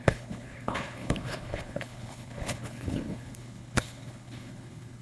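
Soft footsteps and rustling as someone creeps through a small room over a steady low hum, with two sharp clicks, one just after the start and one about three and a half seconds in.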